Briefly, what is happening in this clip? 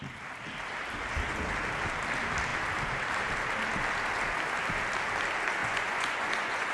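Concert audience applauding.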